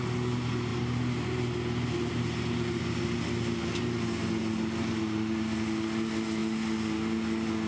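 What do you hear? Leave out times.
New Holland FX60 self-propelled forage harvester running under load as it picks up and chops grass for silage, a steady heavy engine drone, with the tractor pulling the silage trailer running alongside.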